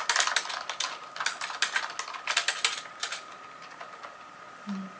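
Fast typing on a Kakao Friends Bluetooth keyboard with round, slightly soft keys: a quick patter of key clicks that stops a little past three seconds in, with only a few stray taps after.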